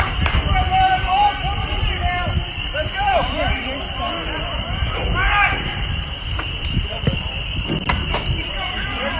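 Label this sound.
crowd voices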